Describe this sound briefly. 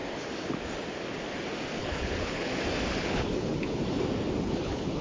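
Sea surf washing up the shingle-and-sand beach.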